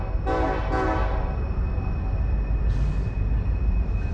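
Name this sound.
freight train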